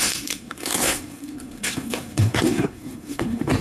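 Plastic food packets crinkling as they are handled and packed into a lidded plastic storage container, with a few sharp knocks spread through.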